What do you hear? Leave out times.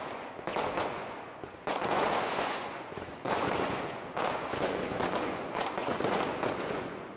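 Consumer firework batteries (multi-shot cakes) firing a continuous barrage.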